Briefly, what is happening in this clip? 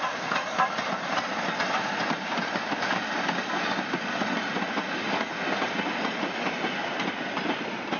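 LSWR O2 class 0-4-4T steam tank locomotive No. 24 'Calbourne' approaching and passing with its train.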